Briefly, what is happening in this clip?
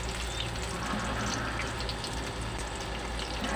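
Pork legs deep-frying in hot oil in a steel wok: a steady bubbling sizzle with occasional sharp pops.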